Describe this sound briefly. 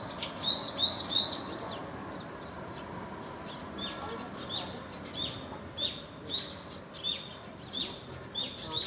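Small songbirds chirping.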